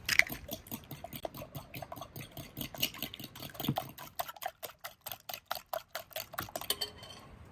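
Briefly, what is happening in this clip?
Fork beating eggs in a glass bowl.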